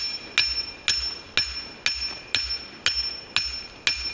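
Hatchet pounding a metal electric-fence ground rod into the ground: sharp metal-on-metal strikes at a steady two a second, about ten in all, each with a brief ringing.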